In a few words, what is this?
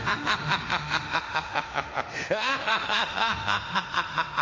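laughter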